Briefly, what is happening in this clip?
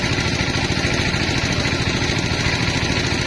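Band sawmill running with a steady mechanical drone, its level even throughout.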